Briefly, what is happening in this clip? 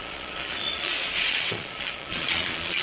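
SAMFULL SF-420WM stand-up pouch packing machine running through its cycle.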